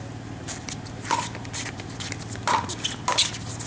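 Pickleball paddles striking a hard plastic pickleball back and forth in a rally, each hit a sharp hollow pock. The hits come about a second and a half apart at first, then more quickly toward the end, over a steady low hum.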